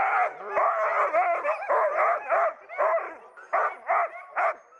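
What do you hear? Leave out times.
A harnessed team of sled-dog huskies barking, yipping and howling together, excited and eager to run. Quick bursts of barking come first.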